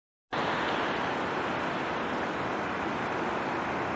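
Boeing 747-400 freighter's four jet engines running with a steady roar as it moves along the runway. The sound cuts in suddenly about half a second in, after dead silence.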